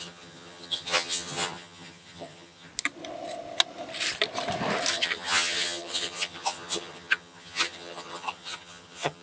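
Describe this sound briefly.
Dry leaf litter crunching and rustling under a person shifting on hands and knees, with camouflage clothing brushing, in short irregular crackles.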